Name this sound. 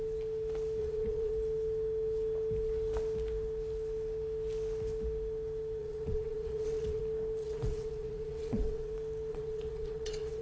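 tone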